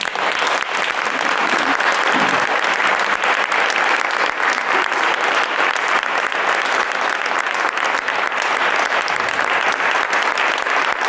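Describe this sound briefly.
Audience applauding.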